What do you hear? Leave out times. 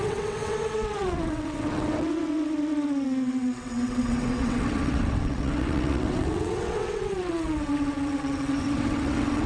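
Brushless motors and propellers of a QAV250 racing quadcopter (Cobra 1960KV motors on a 4S battery), heard from the onboard camera: a steady buzzing whine whose pitch rises and falls with the throttle.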